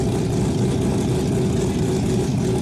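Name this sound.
car engine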